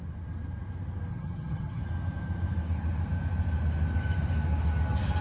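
Norfolk Southern train approaching at speed: a low rumble that grows steadily louder, with a rush of noise joining in near the end.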